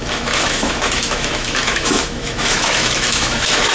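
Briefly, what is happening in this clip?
Christmas wrapping paper crinkling as a gift is unwrapped, with scattered light clicks.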